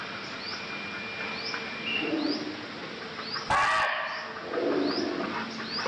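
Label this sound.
muntjac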